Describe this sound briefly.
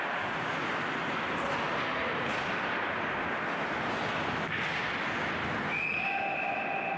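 Ice hockey play around the goal: a steady din of skates and sticks on the ice, with a few sharp knocks of stick, puck or boards.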